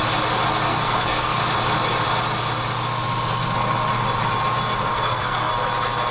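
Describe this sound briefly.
A metal lathe running with a steady motor and gear whine while its tool takes a light facing cut across a heat-treated 4140 steel part, the cutting adding a hiss.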